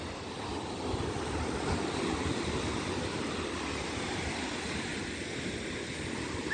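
Surf breaking on a sandy beach, a steady rushing noise, with wind buffeting the microphone as a low rumble. A single brief high chirp comes near the end.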